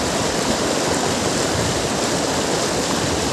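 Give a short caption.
Churning, foaming river water rushing, a steady even hiss.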